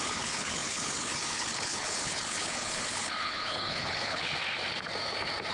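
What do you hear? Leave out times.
Hammer blows knocking at plasterboard and timber framing, a rapid series of sharp knocks.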